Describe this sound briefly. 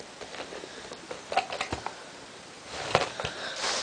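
A dog sniffing at a plastic Easy Button with its nose, with a few light clicks and taps scattered through.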